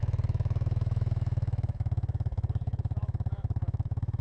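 Four-wheeler (ATV) engine idling with a steady, low, rapid putter.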